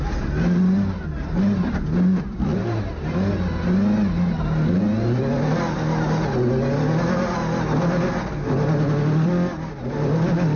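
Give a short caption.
Two-wheel-drive rally car's engine heard from inside the cabin at full stage pace, revving hard and climbing and dropping in pitch over and over as it is driven through the gears, with brief lifts off the throttle.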